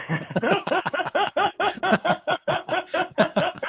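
Two men laughing heartily together over a video call, in a steady run of short "ha-ha" pulses, about six a second.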